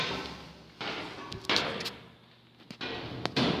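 Footsteps thudding on the treads of a steep metal ship's ladder as someone climbs down, several thuds about a second apart.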